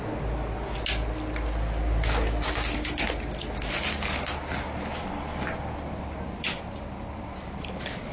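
Footsteps crunching on grit and rubble: a scatter of sharp crunches and clicks, thickest between about one and three seconds in, over a low rumble that eases about halfway through.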